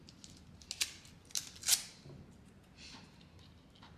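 Stiff plastic packaging crinkling and crackling as it is handled and pulled off a new camera: a few sharp crackles about one to two seconds in, the loudest near two seconds, then a softer one near three seconds.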